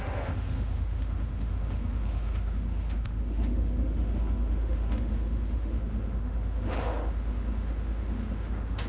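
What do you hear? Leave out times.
Steady low rumble of the sailboat under way.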